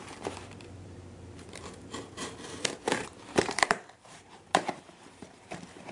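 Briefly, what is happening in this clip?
A cardboard shipping box being opened by hand: a utility knife slitting the packing tape, the cardboard flaps scraping as they are pulled open, and plastic air-pillow packing crinkling. The sound comes as irregular short scrapes and rustles.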